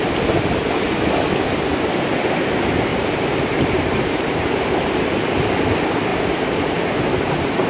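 Steady rushing of river water: an even, unbroken noise with no pauses.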